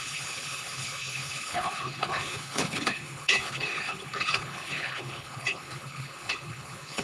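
Hot oil sizzling as deep-fried soya chaap pieces are scooped out with a steel spoon. From about one and a half seconds in, scattered metal knocks and clinks of the spoon against the steel pot and bowl ring out over the fading sizzle.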